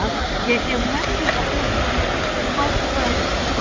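Beach ambience: scattered faint voices of nearby people talking over a steady low rumble, with the surf of small waves.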